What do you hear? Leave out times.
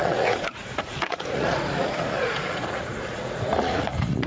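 Skateboard wheels rolling over concrete, broken by several sharp clacks of the board and trucks hitting the ground.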